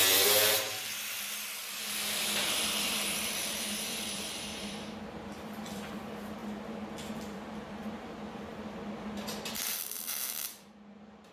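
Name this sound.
angle grinder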